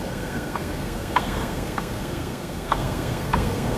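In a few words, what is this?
ticking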